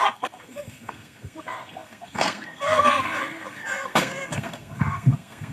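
Chickens clucking, a string of short calls throughout, with a few sharp knocks among them.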